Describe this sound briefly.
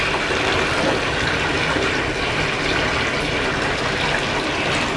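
Bathtub tap running steadily into a tub already full of water, an even rush of water.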